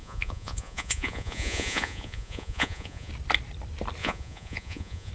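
A person chewing a mouthful of beef burrito bowl with lettuce and guacamole, close to the microphone: irregular small wet clicks from the mouth, with a brief rustly stretch a little under two seconds in.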